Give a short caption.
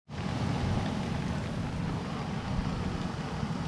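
Steady rush of rain outdoors.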